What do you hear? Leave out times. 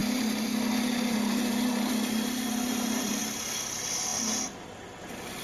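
A 1/4-inch bowl gouge making bevel-rubbing cuts into ambrosia maple spinning on a wood lathe: a steady hissing cut over a low hum.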